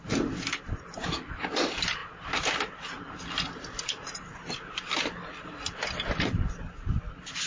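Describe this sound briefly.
Hands handling a colour CRT TV's wiring and circuit board: irregular clicks, rattles and scrapes of cables, connectors and the metal chassis bracket.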